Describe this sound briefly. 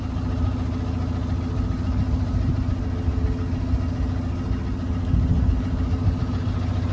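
Narrowboat's engine running steadily under way, a low even hum with a strong deep tone.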